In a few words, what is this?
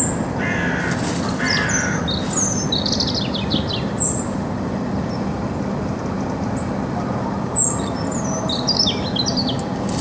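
crow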